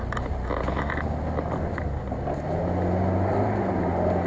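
UAZ-469 engine running under load as it drives along a muddy track, its revs rising in the middle and dropping again, with scattered light clicks and knocks.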